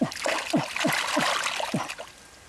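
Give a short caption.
Hands splashing and sloshing in a shallow muddy puddle while groping for fish.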